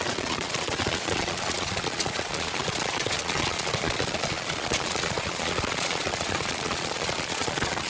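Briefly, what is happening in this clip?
Heavy hail pelting down on a tarp overhead and on the ground, a dense, steady patter of countless small, sharp impacts.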